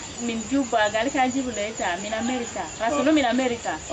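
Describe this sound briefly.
A man and a woman talking, with a steady chirring of crickets high in the background.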